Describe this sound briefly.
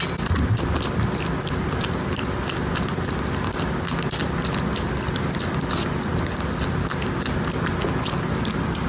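Kitten lapping water from a plate.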